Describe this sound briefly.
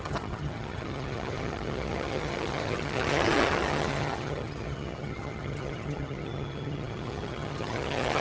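Small sea waves washing onto a pebble beach.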